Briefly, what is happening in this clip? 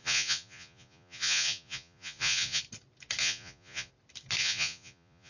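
Clockwork spring motor of a Lehmann tin toy being wound.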